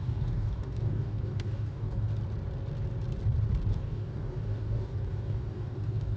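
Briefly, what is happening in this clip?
Steady low rumble of a car driving, heard from inside the cabin.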